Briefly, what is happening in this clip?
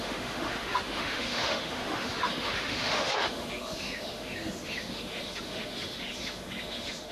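Outdoor waterside ambience: water splashing and trickling.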